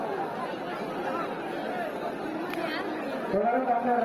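Large crowd of spectators talking and calling out at once, many voices overlapping; louder shouts rise near the end.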